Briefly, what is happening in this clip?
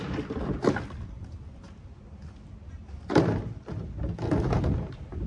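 Hollow plastic storage-shed panels being picked up, stacked and dropped: a run of knocks and thunks.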